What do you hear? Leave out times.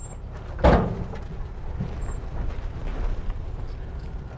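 1950s VW bus with its air-cooled flat-four engine running as it crawls along a rough dirt trail.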